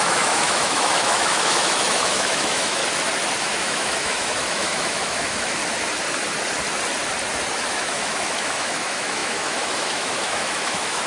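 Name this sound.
river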